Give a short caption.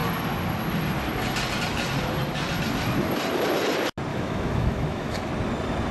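Heavy diesel trucks, container trucks and tractor units, running and passing close by on a port road: a loud, steady engine and tyre rumble.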